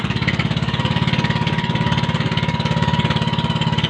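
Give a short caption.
Outrigger fishing boat's inboard engine running steadily under way, a fast even beat, with water rushing and splashing along the hull and outriggers.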